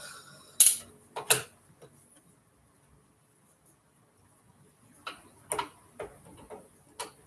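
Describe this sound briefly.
Irregular clicks, scrapes and clattering knocks of a screwdriver and the plastic housing of a Singer sewing machine being handled and taken apart on a table. They come in short clusters with quieter gaps between.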